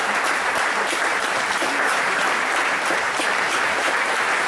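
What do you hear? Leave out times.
Theatre audience applauding steadily at a curtain call.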